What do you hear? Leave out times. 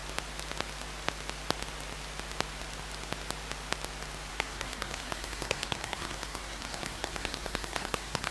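Steady static hiss with irregular faint crackling clicks and a low, constant mains hum: the noise of the recording's own signal, with no bird calls standing out.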